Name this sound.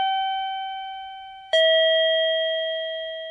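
station chime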